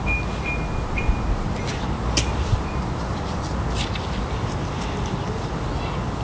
Årstad, Bergen, Norway - Working in the garden